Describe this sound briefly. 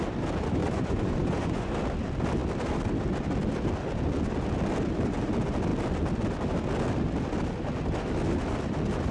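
Wind buffeting the microphone held out of a carriage window, over the steady rumble of a passenger train running at speed.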